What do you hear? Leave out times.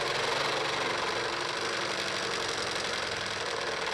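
Cordless drill running under load with a large bit, drilling out the head of a steel rivet that holds a truck's rear spring hanger bracket to the frame.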